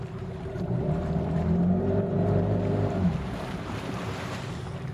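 Outboard motor of a chase boat running steadily, revving up about a second in and easing back again after about two seconds, over a hiss of wind and water.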